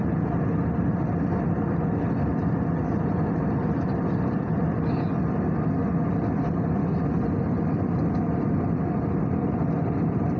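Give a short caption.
Steady cabin noise of an Airbus A320neo in cruise, heard inside the cabin: the constant rush of air over the fuselage mixed with the even drone of its CFM LEAP-1A engines, with a faint steady hum.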